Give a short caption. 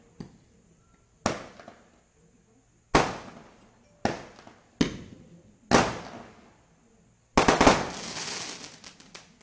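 Benwell 'Kaleidoscope' 25-shot firework cake firing.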